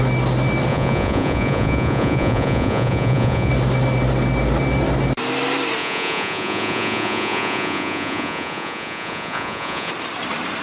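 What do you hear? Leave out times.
Heavy diesel machinery running with a deep, steady drone.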